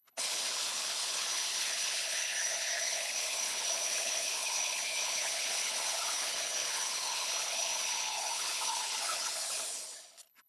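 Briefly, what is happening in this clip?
Wen portable band saw running and cutting lengthwise through steel tubing: a steady saw noise with a thin whine.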